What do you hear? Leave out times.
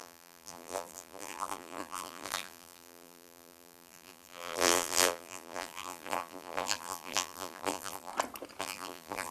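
Close-miked chewing and biting of chicken heart skewers: a steady run of small clicks and crunches from the mouth.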